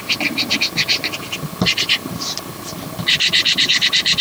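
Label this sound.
marker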